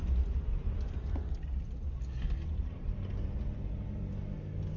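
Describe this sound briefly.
Off-road vehicle driving over sand dunes, heard from inside the cabin: a steady low engine and drivetrain rumble, with the engine note rising and falling in pitch several times as the revs change.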